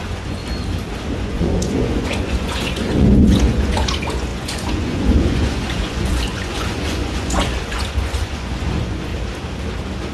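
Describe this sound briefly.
Steady rain falling, with many sharp drops hitting nearby surfaces.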